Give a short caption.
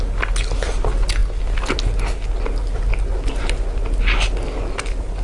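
Close-miked biting and chewing of a soft swirled bread, with many small irregular mouth clicks and smacks.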